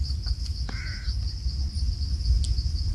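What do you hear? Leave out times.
A steady, high-pitched chorus of insects.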